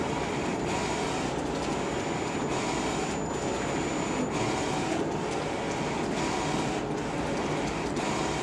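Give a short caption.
Flatbed direct-to-garment inkjet printer printing T-shirts: the print-head carriage running back and forth over steady machine noise.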